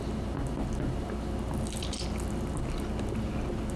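A man slurping a big forkful of noodles and chewing quietly, with small wet mouth clicks and a short slurp about two seconds in.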